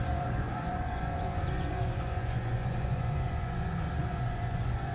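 BMW X5 (F15) air-suspension compressor running steadily, a low hum with a thin steady tone over it, switched on through a diagnostic tool to fill the rear air springs with pressure so leaks can be found.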